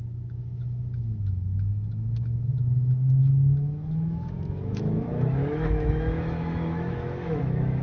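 Car engine with a Corsa Performance exhaust and exhaust cutouts, heard from inside the cabin while accelerating hard up a hill. The engine note rises through the revs, drops at an upshift about three and a half seconds in, rises again and drops at a second upshift near the end.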